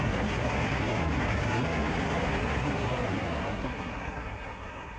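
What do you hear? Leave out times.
Indian Railways BCNHL covered freight wagons rolling past at close range, a steady rumble of steel wheels on rail.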